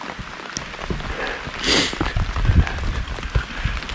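A person moving about on wet ground and wood chips, with handling noise from the camera: scattered light knocks and rustles, with a brief louder rustle about two seconds in.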